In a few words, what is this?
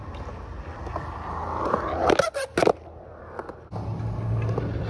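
skateboard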